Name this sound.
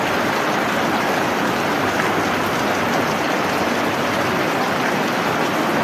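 rain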